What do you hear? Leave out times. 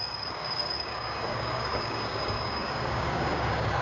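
JR East KiHa 101 diesel railcar pulling into a station.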